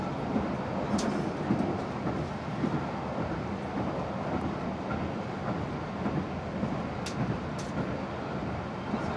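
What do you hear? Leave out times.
Running noise inside a CAF-UTA 3700 light-rail car in motion: a steady rumble of the wheels on the rails, with a few sharp clicks scattered through it.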